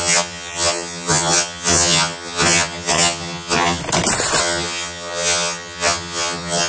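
A spoon stirring and scraping dry-looking semolina around a frying pan as it roasts in oil for helva. The scratchy strokes are uneven, roughly two a second.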